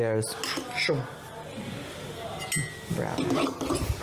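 Kitchen utensils and dishes clinking and clattering on a worktop during food preparation, with a short ringing clink near the end.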